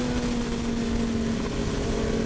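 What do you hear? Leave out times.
Kawasaki Ninja ZX-10R's inline-four engine under way.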